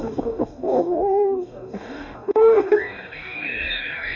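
A person laughing hard, the laughter rising into a high-pitched squealing giggle about halfway through, in quick repeated bursts near the end.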